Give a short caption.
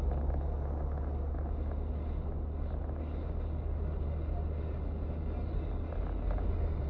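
Car interior driving noise: a steady low engine drone under tyre and road rumble.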